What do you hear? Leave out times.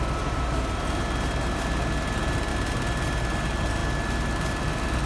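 Tour helicopter in flight, heard from inside its cabin: a loud, steady deep rotor and engine rumble with a few constant high-pitched tones over it.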